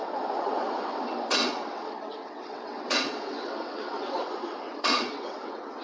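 A hammer striking metal: three sharp, ringing blows about a second and a half to two seconds apart, over a low murmur of voices.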